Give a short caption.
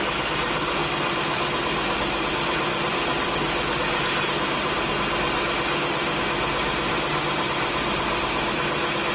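Vertical belt sander running with a steady motor hum, while the steel of a chainsaw bar is ground against the moving abrasive belt.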